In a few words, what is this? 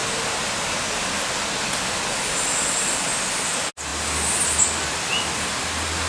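forest ambience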